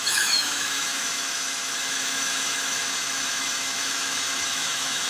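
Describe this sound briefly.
Cordless drill spinning a small diamond hole saw into wet brick: a steady whine with a grinding hiss.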